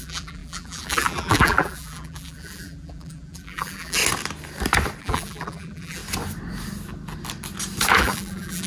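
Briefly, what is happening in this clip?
Pages of a large art book being turned by hand, one after another.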